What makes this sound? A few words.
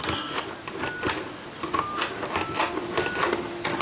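telephone keypad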